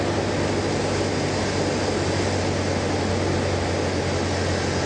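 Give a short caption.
Cessna 172's piston engine and propeller droning inside the cockpit over a steady rush of airflow, the engine note stepping lower a few times as power is reduced on final approach to landing.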